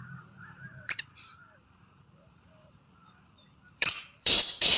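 Francolin (teetar) calling: a run of loud, harsh, grating notes starting about four seconds in, three in quick succession. A steady high whine sits underneath, with one sharp click about a second in.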